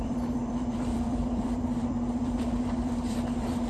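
A portable room appliance running with a steady hum and one constant low tone, with faint rustles and light clicks of items being handled in a fabric bag.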